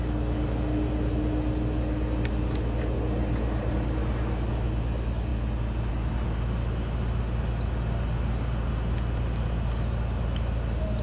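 A steady low mechanical hum, like an engine running, with a faint steady high whine above it. A few faint short high chirps come about three quarters of the way through.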